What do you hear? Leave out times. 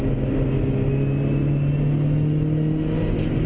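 Honda Civic Type R EP3's 2.0-litre four-cylinder engine pulling hard at racing pace, heard from inside the cabin, its pitch climbing slowly and steadily through long gears. Scattered sharp clicks sound over it.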